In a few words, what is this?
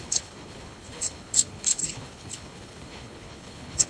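knife cutting carrot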